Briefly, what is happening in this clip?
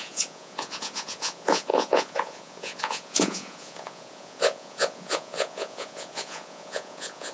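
Graphite pencil drawing on sketchbook paper: faint, irregular runs of short scratchy strokes.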